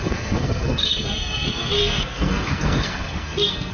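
Riding a motor two-wheeler through street traffic: a steady low rumble of engine and wind, a shrill horn-like tone lasting about a second from about a second in, then short vehicle horn beeps near two seconds and twice near the end.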